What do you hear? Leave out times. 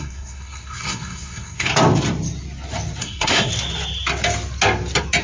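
Irregular clicks and knocks of handling on a combine harvester's operator platform.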